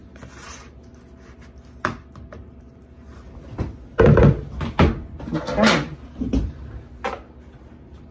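Scattered knocks, clacks and scrapes of a serving spoon against a mixing bowl and aluminium foil pans being handled on a counter, with the loudest cluster about three and a half to five and a half seconds in.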